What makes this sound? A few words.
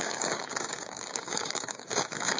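foil bag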